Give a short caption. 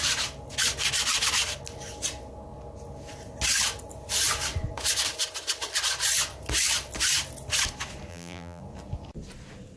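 Sticky lint roller rubbed over clothing in quick, repeated strokes, picking hair off the fabric.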